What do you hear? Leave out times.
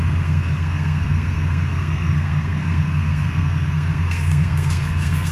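Steady low hum of kitchen cooking appliances.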